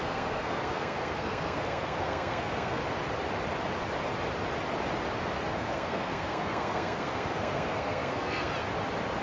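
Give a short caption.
Shallow rocky stream rushing over a small cascade into white water: a steady, even rush of water.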